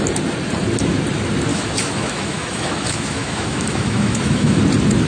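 Steady rain falling, a dull even rush, with scattered small clicks and taps as fried rice is worked by hand on a plate.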